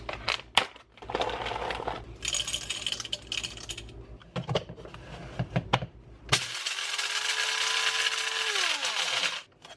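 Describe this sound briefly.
Clicks and rattling.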